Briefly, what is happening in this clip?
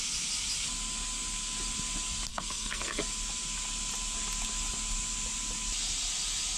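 Steady, high-pitched chorus of insects.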